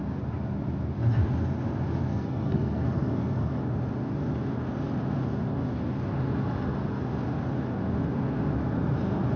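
Steady engine and tyre noise inside a moving car's cabin, with a brief thump about a second in.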